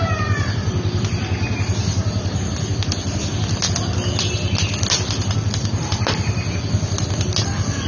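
A rooster's crow tails off right at the start, then a scatter of sharp clicks and snaps, most of them between about three and a half and seven and a half seconds in, over a low steady hum.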